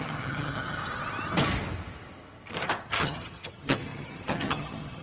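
A series of sharp knocks and bangs, about five, the first and loudest about a second in and the rest between two and a half and four and a half seconds in, over a steady hiss that fades quieter near the end.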